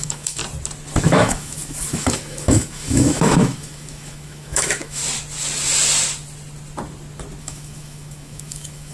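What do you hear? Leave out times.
A plastic laptop palm rest being pried and flexed away from the metal chassis.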